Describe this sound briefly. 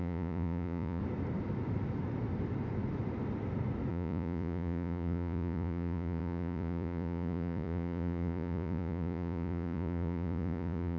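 Steady cabin noise of a jet airliner climbing after takeoff: an even rumble of the underwing turbofan engine and rushing air, with a faint steady whine above it, heard from inside the cabin at a window seat over the wing.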